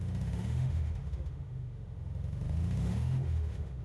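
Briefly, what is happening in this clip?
Fully rebuilt Soviet K-750 side-valve flat-twin motorcycle engine running on a test stand.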